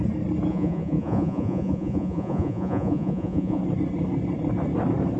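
Fishing boat's engine running steadily under way, a continuous even drone with no change in speed.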